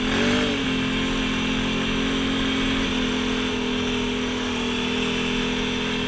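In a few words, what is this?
ATV engine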